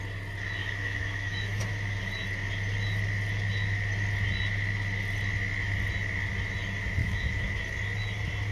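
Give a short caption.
A dense chorus of frogs calling at night: a steady high-pitched trill.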